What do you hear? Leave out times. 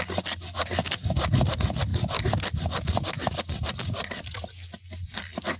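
Sawvivor folding bow saw cutting through a dead wooden log with quick, steady back-and-forth rasping strokes.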